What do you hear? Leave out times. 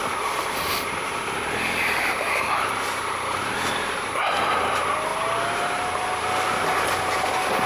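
Triumph Explorer 1215cc three-cylinder motorcycle engine running at low speed over mud.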